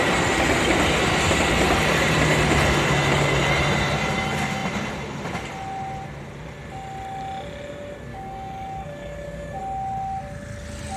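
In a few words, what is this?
train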